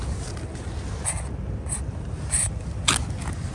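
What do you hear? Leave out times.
A cat's fur brushing against the phone's microphone: a string of short scratchy rustles.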